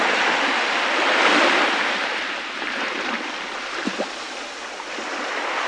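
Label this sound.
ocean waves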